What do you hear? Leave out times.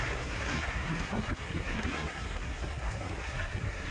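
Wind buffeting the microphone of a camera on a mountain bike at speed, over the steady crunch and rumble of tyres rolling on loose gravel.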